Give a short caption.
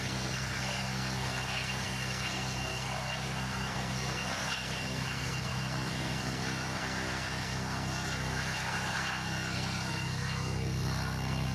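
Cessna 210's six-cylinder piston engine and propeller running steadily at low power, an even drone, with a thin high whine held underneath.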